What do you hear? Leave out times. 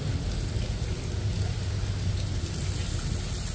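Whole jerk-seasoned snapper sizzling on the grates of a gas grill: a steady hiss with a low rumble underneath.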